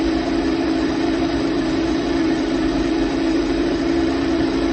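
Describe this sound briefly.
Small electric spindle motor running steadily with an even hum, turning a spiral cutting bit in its collet.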